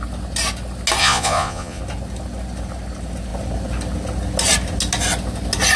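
Metal tongs clicking and scraping as wet strips of carrot, onion and bell pepper are lifted and laid over fried fish in a plastic container: a few short scrapes, the loudest about a second in and near the end.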